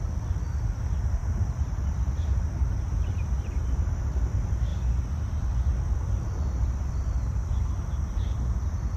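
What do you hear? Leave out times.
Outdoor ambience: a steady high-pitched buzz over a low rumble, with a few faint clicks.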